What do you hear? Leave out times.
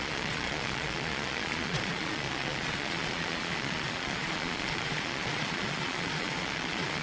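Steady rain falling during a thunderstorm, an even hiss.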